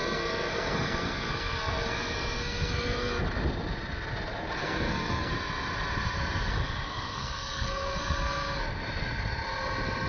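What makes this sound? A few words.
electric motorcycle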